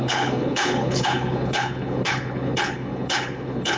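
Hammer blows on a semi trailer's frozen brakes, metal striking metal about twice a second with a short ring after each hit, to knock the brakes loose.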